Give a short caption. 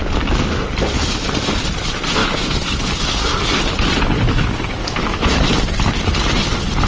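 Mountain bike descending a wet, rocky dirt trail: tyres rolling and crunching over rock, dirt and leaves, and the bike rattling and knocking over bumps, with a steady low rumble underneath.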